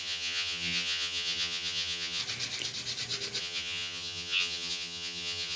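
Scratch-off ticket being scratched off, a faint rubbing in rapid, even strokes, with one sharp click about four seconds in.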